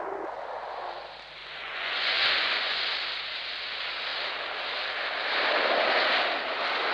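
Waves breaking and washing over a shore: a loud rushing noise that swells about one and a half seconds in and again near the end.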